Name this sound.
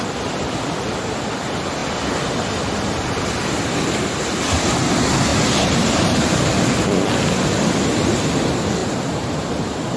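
ocean waves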